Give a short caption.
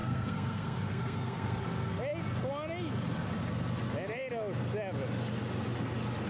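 Two GE ES44C4 diesel locomotives passing at speed at the head of an intermodal train.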